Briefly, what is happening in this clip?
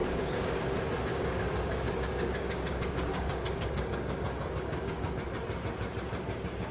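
Steady engine and machinery noise of a docked roll-on/roll-off ferry, slowly fading, with faint voices.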